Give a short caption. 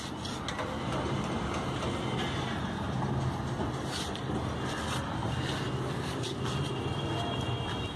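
Electric winch motor of a monkey crane mini material hoist running, winding its wire rope to lift a load; a steady mechanical hum.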